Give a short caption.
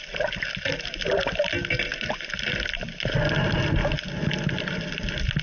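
Muffled water noise picked up by a camera underwater: irregular gurgling and sloshing, with scattered clicks and knocks from hands handling the speared fish and stringer.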